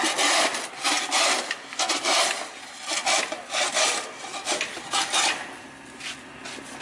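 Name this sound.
snow shovel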